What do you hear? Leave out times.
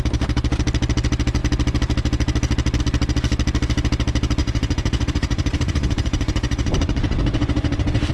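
Yamaha Grizzly ATV fitted with snow tracks, its engine revving hard under load in two long pushes as it works through deep snow.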